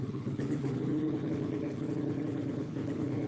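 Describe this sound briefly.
Suzuki Satria 125cc two-stroke motorcycle engine with an expansion-chamber exhaust, running hard on a tuning test run.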